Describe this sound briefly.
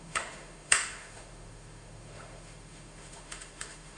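Kitchen knife clicking and tapping against a stainless steel plate as it slices soft Mysore pak into pieces.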